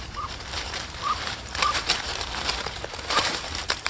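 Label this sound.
duck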